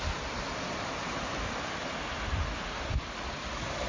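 Small waves breaking and washing up a sandy beach, with wind buffeting the microphone in low rumbles. A single short low thump about three seconds in.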